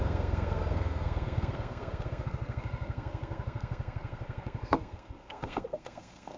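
Honda Forza 250 scooter's single-cylinder engine settling as the scooter comes to a stop, with a falling whine, then idling in even pulses until it cuts off with a click about four and a half seconds in. A few small clicks follow.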